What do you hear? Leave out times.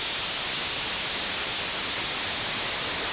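Loud rush of air over the rocket's onboard camera microphone as it climbs.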